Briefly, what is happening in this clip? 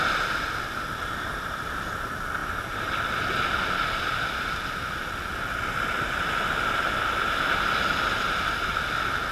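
Small waves breaking and washing up a sandy beach.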